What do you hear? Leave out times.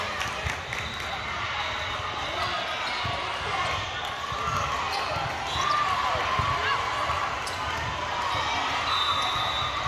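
Indoor volleyball rally sounds in a large gym hall: a volleyball struck and bouncing on the court now and then, a few short high squeaks, over steady chatter and calls from players and spectators.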